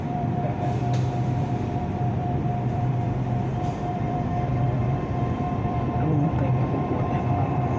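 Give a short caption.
An electric commuter train pulls out of a station and accelerates, heard from inside the carriage.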